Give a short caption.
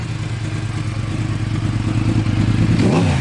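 Yamaha YZF-R1's crossplane-crankshaft inline-four, through a Yoshimura exhaust, idling and blipped repeatedly on the throttle: about a dozen quick revs that rise and fall sharply, mostly in pairs and threes, with the idle settling between them.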